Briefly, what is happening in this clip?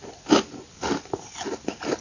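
Chewing frozen lemony sponge.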